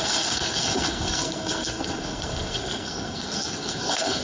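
Leaves and stems rustling as a person pushes through dense undergrowth, with small snaps and one sharp crack about four seconds in.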